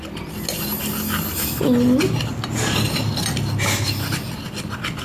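Spoon stirring a sticky mix of glue and liquid soap slowly in a small stainless-steel pot: soft scraping and rubbing with light ticks against the metal.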